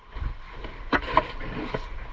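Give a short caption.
Wind rushing over a body-mounted camera's microphone during a parachute canopy descent.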